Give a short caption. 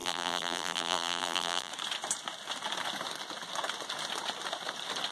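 Hailstones falling thickly and pelting a wooden deck, a glass-topped patio table and the yard, a steady dense patter of small clicks.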